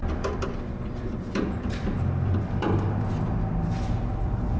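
A few sharp knocks and clicks over a low rumble that starts just after the beginning, the loudest knock about two and a half seconds in.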